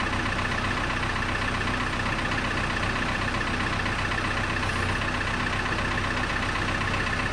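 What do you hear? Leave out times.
Diesel engine of a telehandler running steadily at idle.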